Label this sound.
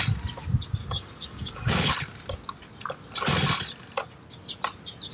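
pull starter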